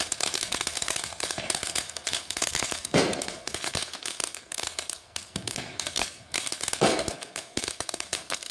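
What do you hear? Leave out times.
Fireworks crackling in a dense, continuous stream of rapid pops.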